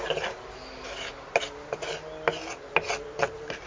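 Wooden spoon stirring a thick arugula and mustard sauce in a stone mortar: a few faint, irregular scrapes and taps of the spoon against the stone.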